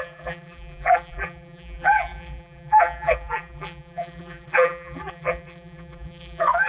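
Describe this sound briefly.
Small dog giving short, high-pitched yips and barks in irregular bursts, about a dozen of them.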